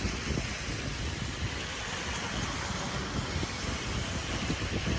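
Heavy rain hissing steadily, with cars driving across the rain-soaked road.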